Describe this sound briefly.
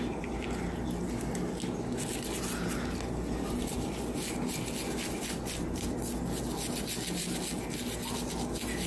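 A small toothbrush scrubbing a silver charm bracelet in a bowl of soapy baking-soda water: quick scratchy bristle strokes in spells.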